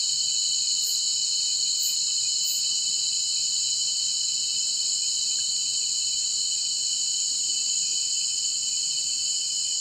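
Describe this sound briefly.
Steady high-pitched chorus of crickets and other night insects.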